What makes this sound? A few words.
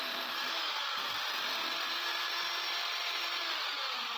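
power tool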